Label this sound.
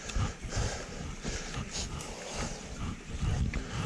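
mountain bike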